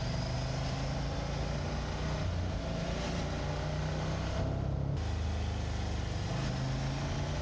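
Motorcycle engine running at road speed, its note shifting up and down as the revs change, with wind rushing over the microphone.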